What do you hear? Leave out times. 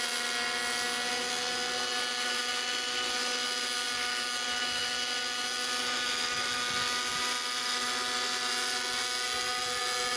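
Align T-Rex 600 nitro RC helicopter in forward flight, its O.S. 55 glow engine and rotors giving a steady high-pitched whine made up of several tones.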